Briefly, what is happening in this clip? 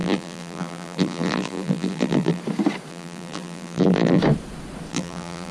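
Irregular light knocks and clicks of gear being handled on a plastic sit-on-top kayak beached on gravel.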